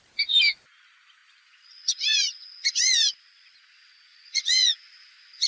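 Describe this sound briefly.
Lesser whistling ducks calling.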